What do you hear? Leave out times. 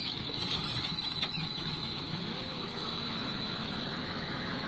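Electric RC crawler (1/10-scale Axial SCX10 II) driving through a shallow creek, its motor and gears whining with a pitch that wavers up and down, over the steady rush and patter of flowing water.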